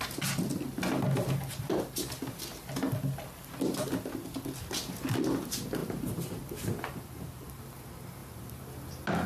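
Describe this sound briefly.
Light, irregular taps, clicks and scuffles of young Siberian kittens playing, their paws and claws on a rug, floor and cardboard box.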